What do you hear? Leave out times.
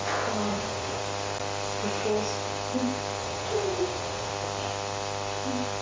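Steady electrical mains hum with many overtones in the microphone and sound system.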